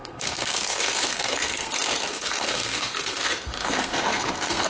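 Clear plastic parts bags crinkling and rustling as they are handled, starting about half a second in and going on with many small crackles.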